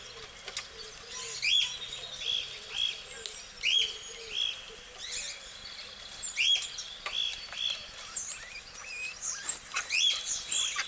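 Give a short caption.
Small birds chirping in repeated quick runs of four or five short notes, with some higher slurred calls, and a couple of louder noisy crunching or rustling bursts.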